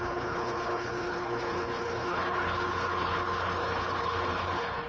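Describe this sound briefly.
Hydraulic power unit of a student-built hydraulic crane, its electric motor and pump running with a steady hum.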